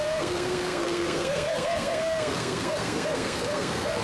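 Steady rush of a twin waterfall pouring into a rock pool, with a run of short hooting notes, two or three a second, over it.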